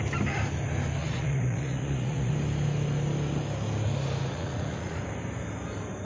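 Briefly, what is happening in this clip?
Steady high-pitched drone of insects calling in the surrounding forest, over a constant low hum.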